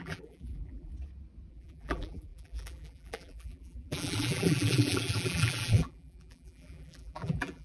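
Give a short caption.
Light clinks and taps of a glass jar and knife on a plastic cutting board.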